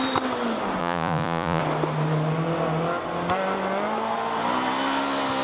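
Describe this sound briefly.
Renault Clio rally car engines revving hard as the cars run one after another. The pitch climbs steeply through each gear and drops sharply at each upshift, falling away again under braking.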